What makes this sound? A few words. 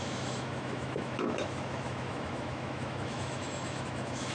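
pencil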